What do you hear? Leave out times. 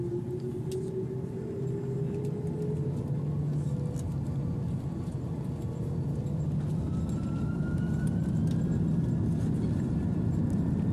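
Cabin sound of an Airbus A330-203's General Electric CF6-80E1 turbofans spooling up for takeoff.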